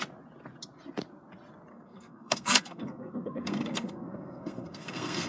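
A few light clicks from the cabin controls. Then, about five seconds in, the Volvo's 2.4 D5 five-cylinder turbo diesel is started with the push button and settles into a steady idle.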